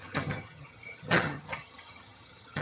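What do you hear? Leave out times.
Parts of a universal puller being handled during assembly: a handful of separate knocks and clunks.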